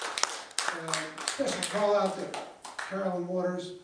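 Audience applause thinning out over the first second or two. A man's voice talks over the last of the clapping.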